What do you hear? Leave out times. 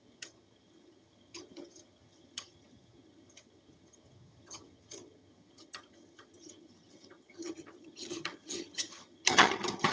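Screwdriver work on an inverter's screw terminal block as crimped wire ferrules are pushed in and tightened: scattered small clicks, taps and scrapes of metal and plastic.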